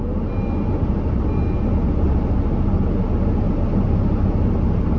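Car engine idling with the air-conditioning fan blowing, a steady rush heard inside the cabin.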